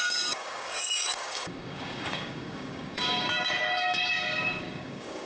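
Steel striking steel three times, ringing after each strike. The first and third strikes are loudest and each rings on for a second or two before fading. They come from the tongs and the freshly oil-quenched blade being handled.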